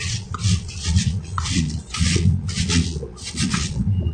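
Raw potato being grated by hand on the coarse stainless-steel grating side of a fold-up 4-in-1 grater: a rasping scrape on each stroke, about two strokes a second, stopping shortly before the end.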